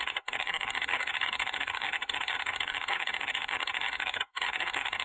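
Chalk scratching on a blackboard as handwritten text is drawn out: a fast, continuous scratching, broken by short pauses about half a second in, briefly near the middle, and again past four seconds in as each line ends.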